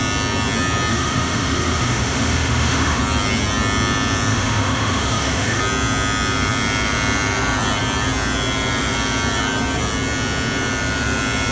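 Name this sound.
hair clippers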